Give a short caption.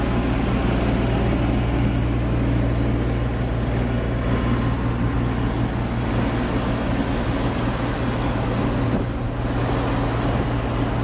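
An engine idling steadily, an even low hum that does not change.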